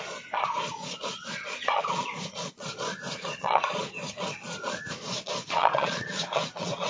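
Spices being ground wet on a Bengali shil-nora, a pitted stone slab, by a stone roller: quick rhythmic stone-on-stone scraping and rolling strokes, a few each second. Some higher-pitched rising and falling tones come through now and then, and the grinding stops shortly before the end.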